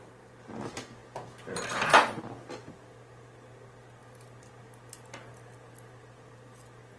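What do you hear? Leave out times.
Small metal clicks and rattles of a Mul-T-Lock interactive lock core and its loose pins being handled while a pin is worked out of the core.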